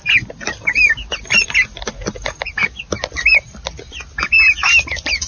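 A flock of Red Star chickens making short, rising-and-falling peeps and soft clucks, over quick taps of beaks pecking at feed.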